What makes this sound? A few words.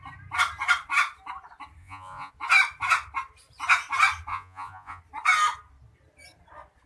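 otter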